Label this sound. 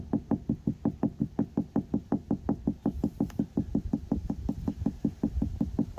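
windshield tapping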